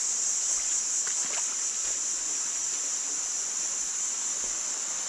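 A river's water rushing steadily over rocks, with a few faint splashes about a second in.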